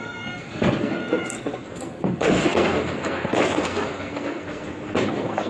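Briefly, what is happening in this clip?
Fireworks going off across the city: an irregular run of sharp bangs and pops at varying distances.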